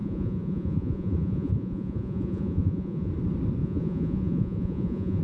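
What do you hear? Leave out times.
Steady cabin noise inside a Boeing 737-800 on approach with flaps extended: the rumble of the CFM56 engines and the airflow past the fuselage, low-pitched and unchanging.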